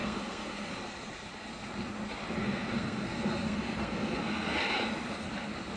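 Steady background noise of an indoor ski slope hall, with a brief louder sound about four and a half seconds in.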